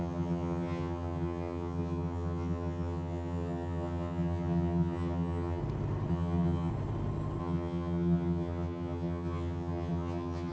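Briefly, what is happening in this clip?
Cabin running noise of a KiHa 261 series 1000 diesel railcar travelling at speed: a steady diesel engine drone over the rumble of the wheels on the rails.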